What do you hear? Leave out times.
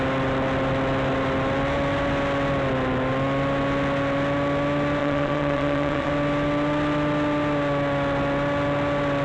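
Model flying wing's motor and propeller heard from on board: a loud, steady whine over rushing air.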